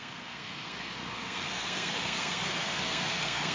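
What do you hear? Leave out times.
Road traffic passing.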